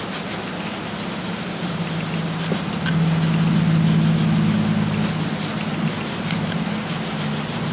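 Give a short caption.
Soft rubbing and faint scratching of a foam sponge applicator buffing pigment powder onto a plastic practice nail, with a few light ticks.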